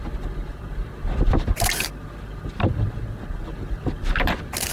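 Table knife scraping tomato paste across slices of toast bread in short strokes, loudest in two brief bursts near two seconds and near the end, with a light knock or two on the wooden cutting board.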